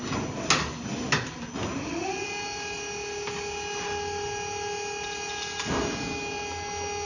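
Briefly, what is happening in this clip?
A hand pop-rivet gun working on steel roof flashing: a string of sharp clicks and snaps.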